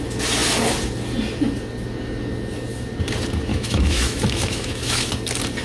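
Paper and packaging crinkling and rustling as the coffee maker's instruction manual is pulled out, with a soft thump about four seconds in.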